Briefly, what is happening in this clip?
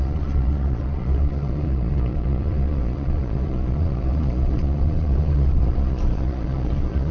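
Car engine and road noise heard from inside the cabin while driving.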